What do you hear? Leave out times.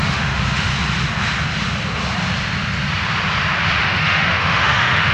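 Dassault Falcon 2000LX business jet's Pratt & Whitney Canada PW308C turbofans on landing: a steady jet rumble with a faint whine that grows slowly louder as the aircraft comes in and touches down.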